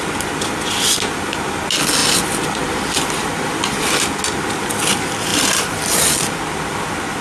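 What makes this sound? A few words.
paper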